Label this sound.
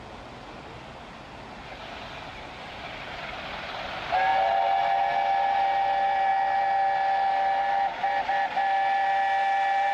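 steam whistle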